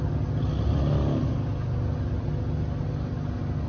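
Steady low engine rumble, swelling briefly about a second in.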